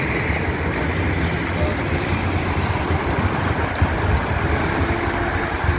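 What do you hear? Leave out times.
Steady traffic noise from a busy multi-lane city avenue: many cars' engines and tyres blending into a continuous rumble.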